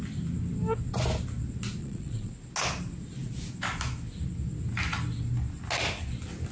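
Handling noise from a plastic electric mosquito racket: a few sharp clicks and taps spread irregularly, with fainter rubbing and knocks between them.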